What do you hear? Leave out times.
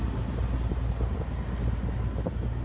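Diesel engine of a large truck-mounted mobile crane running steadily under load as it hoists a railcar, a low even rumble.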